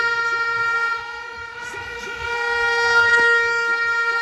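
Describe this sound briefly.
Horns blown by a stadium crowd: long, held horn tones overlapping.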